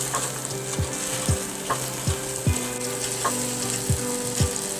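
Negi-yaki sizzling on an electric hot-plate griddle, with spatulas tapping and scraping against the pan a dozen or so times at an uneven pace as the pancake is cut.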